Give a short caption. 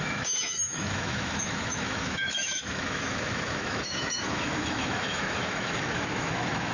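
A hammer striking a long steel drift set in a truck's removed wheel hub: sharp metallic clangs, some with a short ringing tone, about nine blows at irregular intervals.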